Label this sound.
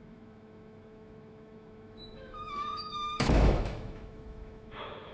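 door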